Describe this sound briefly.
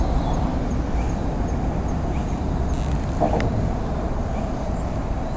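Steady outdoor background rumble.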